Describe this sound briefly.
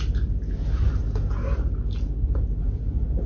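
Close-up chewing and biting mouth sounds of a person eating rice and sautéed spicy eggplant, with short clicks scattered throughout.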